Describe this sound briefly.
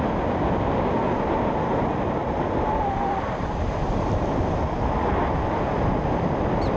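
Steady rush of wind on the microphone at downhill skateboarding speed, mixed with the roll of longboard wheels on asphalt.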